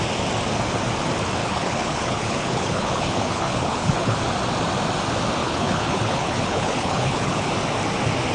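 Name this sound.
waterfall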